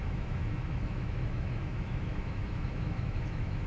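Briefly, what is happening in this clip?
Steady, low cabin noise inside a Tesla waiting at a traffic light: a faint hum with a light hiss and no distinct events.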